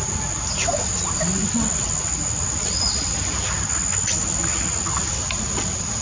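Steady high-pitched drone of insects in the undergrowth, one unbroken tone, over a low steady rumble. A few short clicks stand out, the loudest about four seconds in and a smaller one a little over a second later.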